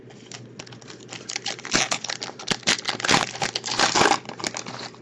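Foil wrapper of a 2014 Topps Valor football card pack crinkling and tearing as it is opened by hand: a dense run of crackles, thickest in the middle and fading out near the end.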